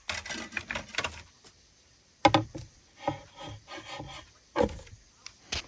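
Vinyl LP being handled and set down on a turntable's felt platter mat: rubbing and scraping, with a couple of soft knocks near the end.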